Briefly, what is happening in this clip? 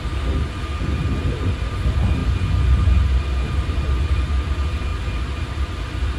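Ride noise inside a coach of a moving electric suburban train.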